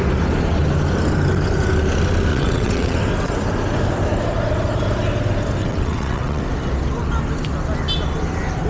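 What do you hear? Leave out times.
Road traffic passing on a busy city road, cars and a bus going by.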